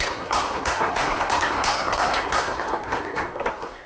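Audience applauding, a dense patter of many hands clapping that thins out and dies away near the end.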